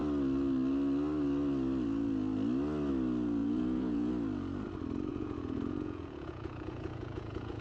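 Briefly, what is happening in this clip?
2021 Beta Xtrainer 300 two-stroke dirt bike engine, fitted with an FMF Gnarly pipe, running under way, its revs rising and falling as the throttle is worked.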